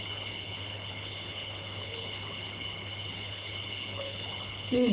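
A steady, high-pitched background chorus of insects, with a low hum beneath it. A woman's voice begins near the end.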